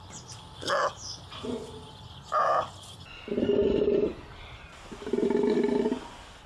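Golden takin calling: three short, sharp calls about a second and a half apart, then three longer, lower calls of about a second each.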